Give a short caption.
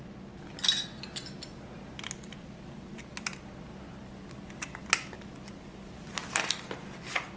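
Plastic Lego bricks clicking and snapping as they are handled and pressed together onto a small model car's chassis: scattered sharp clicks.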